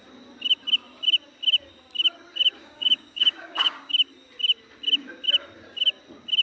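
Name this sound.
animal call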